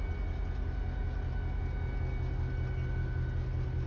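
Diesel locomotive engine running, heard inside the cab: a steady deep rumble with a steady high whine over it.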